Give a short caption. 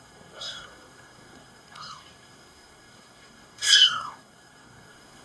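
Young kittens, almost four weeks old, mewing.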